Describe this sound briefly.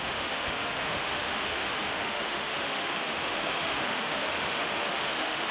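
Heavy rain pouring down onto paving stones, a steady dense hiss of downpour that holds even throughout.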